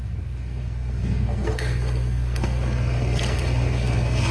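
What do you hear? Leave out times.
Steady low hum of a running computer power supply.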